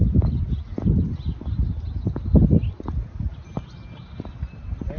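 Footsteps of a person walking over an asphalt driveway onto dry grass and soil: irregular scuffing thuds, about one or two a second.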